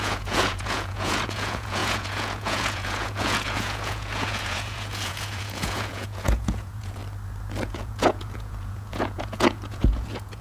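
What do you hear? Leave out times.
Soapy IKEA mesh loofahs squeezed and kneaded by hand in a tub of suds.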